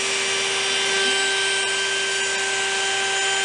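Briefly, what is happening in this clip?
Large gantry-style CNC router's spindle running with a steady whine as its bit mills padauk hardwood at a conservative 100 inches per minute, together with the steady rush of a vacuum hose drawing up the chips.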